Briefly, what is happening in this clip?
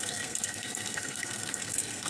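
Aquarium aerator bubbling steadily: a constant fizz and fine crackle of small bubbles breaking in the tank water.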